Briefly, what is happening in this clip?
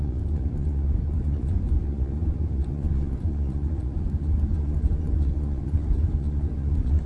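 Cabin noise inside an Airbus A380 taxiing on the ground.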